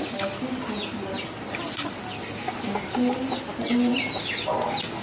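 Chickens clucking in short repeated notes, with higher chirping calls over them and a few sharp clicks.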